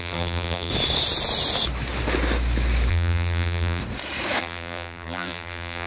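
Rustling and scrunching of nylon fabric as camping gear is rolled up and stuffed into a nylon stuff sack. A low rumble runs for about two seconds near the middle.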